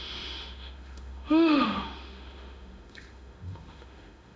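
A woman's long breathy exhale, then a short voiced "hmm" about a second in whose pitch rises and falls, followed by faint chewing of French fries.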